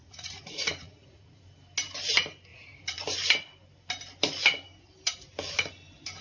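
Kitchen knife scraping and clinking against the bottom of a steel pot as it cuts through a steamed egg-batter cake, in about ten short strokes at uneven intervals, some with a brief metallic ring.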